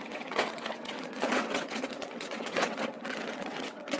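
Thin polythene packaging crinkling and rustling in irregular crackles as a new speedometer cable is pulled out of its packet by hand.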